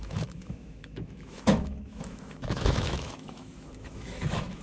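Handling an Engel portable fridge-freezer in the back of a car: several sharp knocks from its lid and the surrounding gear, the loudest a little under two seconds in, with a plastic bag of fish fillets rustling as it goes in.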